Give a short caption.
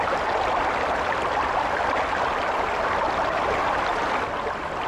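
Stream water running steadily.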